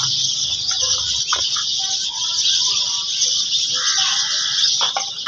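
Steady high-pitched insect chorus shrilling without a break, with a few faint bird calls about three and a half seconds in and some light ticks near the end.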